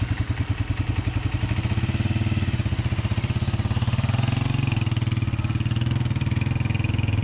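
Honda 125 Special Edition motorcycle's single-cylinder four-stroke engine idling with an even putter, then pulling away about four seconds in.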